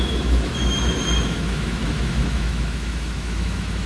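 Low, steady rumble of a car heard from inside the cabin, with a faint high thin tone briefly about a second in.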